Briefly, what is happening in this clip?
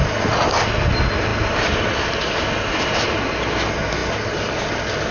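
Handling noise from a handheld camera being carried on the move.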